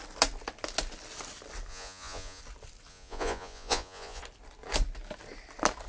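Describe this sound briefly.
Plastic shrink-wrap being torn and peeled off cardboard trading-card hobby boxes by hand, with irregular crinkling and crackling and frequent sharp snaps.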